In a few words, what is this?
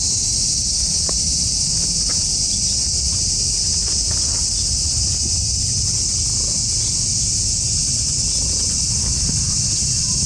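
cat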